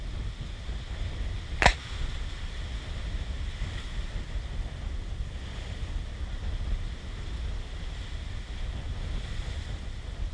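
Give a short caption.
Wind rumbling on the microphone.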